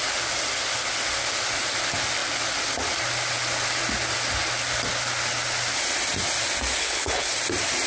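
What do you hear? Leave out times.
Diced vegetables and onion sizzling in a pan while a spoon stirs them, with scattered light knocks of the spoon against the pan.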